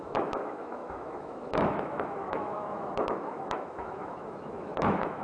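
Aerial firework shells bursting: a run of sharp bangs, loudest about two seconds in and again near the end, with smaller reports and crackle between them.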